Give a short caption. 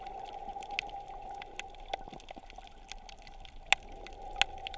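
Muffled underwater sound.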